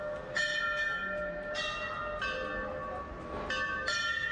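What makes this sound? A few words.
temple bell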